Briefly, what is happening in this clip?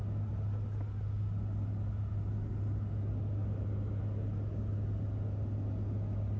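Jump plane's engine and propeller noise heard inside the cabin in flight: a loud, steady low hum with a constant deep tone that does not change.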